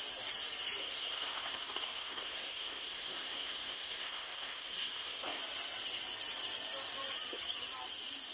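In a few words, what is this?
insects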